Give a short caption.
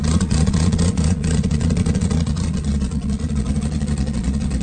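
Modified Honda four-cylinder engines idling with VTEC locked on, in successive clips.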